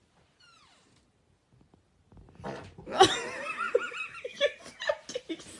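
A faint short falling-pitch vocal sound about half a second in, then from about two and a half seconds in loud, high-pitched laughter in quick pulses with a wavering pitch.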